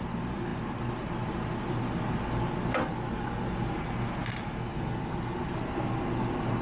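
Screwdriver clicking against the metal terminals of a Dometic RV furnace while disconnecting the wiring. There is one sharp click about three seconds in and a quick pair of fainter ones a moment later, over a steady low hum.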